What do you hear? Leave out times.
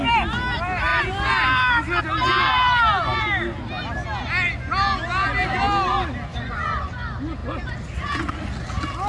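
Spectators' voices shouting along the sideline during a youth football play.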